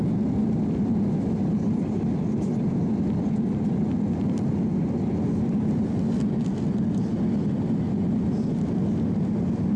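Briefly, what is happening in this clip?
Steady cabin rumble of an Airbus A350-900 in flight, heard from a window seat: engine and airflow noise with its weight low down.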